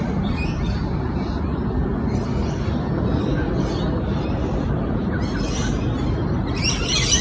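Birds chirping in short high bursts over a steady low background rumble, with a louder run of chirps about seven seconds in.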